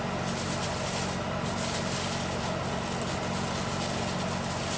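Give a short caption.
Steady low hum with an even hiss from kitchen appliances running while chicken fries, constant throughout.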